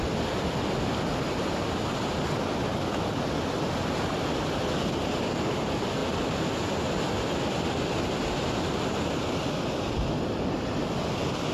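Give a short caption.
Steady, even rushing noise with no distinct sounds standing out of it.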